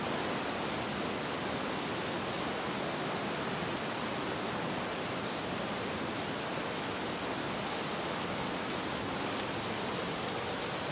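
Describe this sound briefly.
The Breitach river's whitewater rushing through a narrow rock gorge.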